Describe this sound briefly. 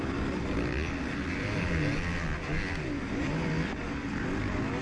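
Motocross bike engines racing in a tight pack, heard from the rider's helmet camera: the rider's own engine revving up and down through the corner.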